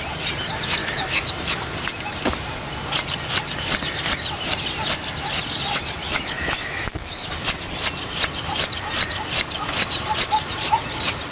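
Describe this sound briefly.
Hand blade shears snipping through a sheep's fleece: a rapid, irregular run of sharp clicks.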